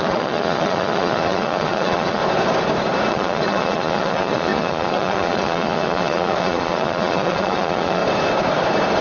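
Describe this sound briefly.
Metal lathe running steadily, its four-jaw chuck spinning an offset-mounted half-inch shaft while the tool takes fine cuts to turn a new cam. The motor and gearing give a constant hum with a few steady tones.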